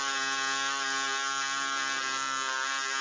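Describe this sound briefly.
Model airplane two-stroke diesel engine running on a bench-test stand, a steady high-pitched buzz.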